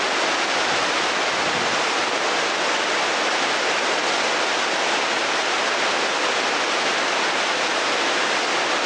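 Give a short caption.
Mountain stream running: a steady, even rush of water.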